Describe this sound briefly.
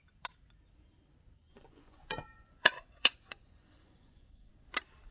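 Metal spoon clinking against a glass bowl as cooked rice is scooped and packed into it: a scattered series of sharp clinks.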